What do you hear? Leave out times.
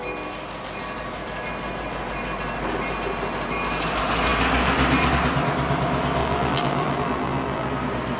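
Diesel locomotive multi-chime horn sounding four blasts, long, long, short, long, the pattern of the standard crossing signal. After it the GP38 and GP15T diesel engines throttle up with a rising rumble as the train starts off.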